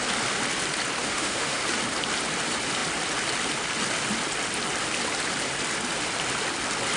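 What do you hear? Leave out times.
Small river running high after rain, rushing and churning white over rocks in a riffle: a steady, even rush of water.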